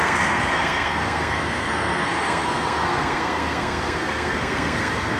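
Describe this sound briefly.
Steady rumble of distant traffic, an even outdoor noise with no distinct events.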